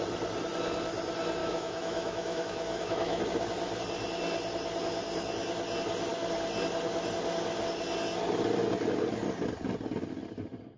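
Electric drill spinning a circular-saw motor's armature as a makeshift lathe, with a flat file rasping against the copper commutator to true its worn, pitted surface. About eight and a half seconds in, the steady whine falls in pitch and the sound dies away shortly before the end.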